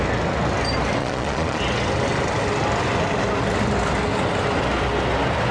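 Steady city street traffic: the continuous rumble of passing cars, trucks and buses.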